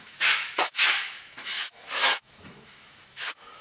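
Drywall taping knife spreading and scraping quick-setting joint compound across a wall in a skim coat: about six short scraping strokes, some brief and sharp, some longer and trailing off.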